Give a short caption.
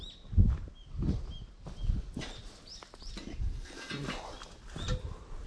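Makita battery-powered wheelbarrow running with a steady electric motor hum as it rolls over rough gravel and grass, its wooden deck boards and steel frame clattering at the bumps.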